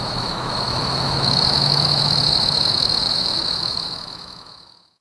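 Insects trilling steadily in a high, even pitch over a faint outdoor hiss, fading out about four and a half seconds in.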